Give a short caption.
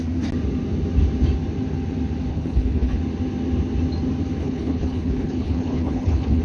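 Tram running along its track, heard from inside the car.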